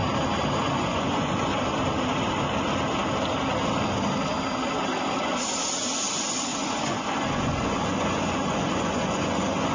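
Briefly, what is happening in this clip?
Heavy CNC gantry boring and milling machine milling the teeth of a large herringbone (double helical) gear wheel under a coolant jet. The machine runs with a steady noise and a low hum that fades and comes back a few times.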